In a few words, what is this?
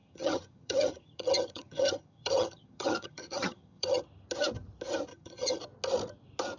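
metal file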